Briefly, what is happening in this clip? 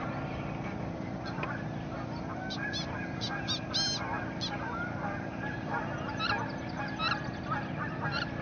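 Wood ducks calling.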